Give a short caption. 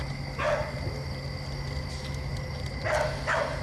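Sprite being chugged from a large plastic bottle.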